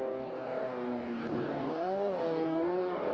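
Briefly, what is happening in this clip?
Engines of vintage speedway midget race cars running on a dirt track, more than one at once, their pitch rising and falling as the cars throttle on and off through the turns.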